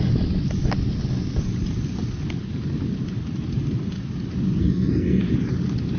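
Steady rain from a thunderstorm, with a continuous low rumble of thunder and scattered sharp drips close by. About four and a half seconds in, a hiss rises and falls.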